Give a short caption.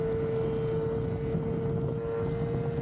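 Suzuki GSX-R600 inline-four sportbike engine revving high on track, with wind noise.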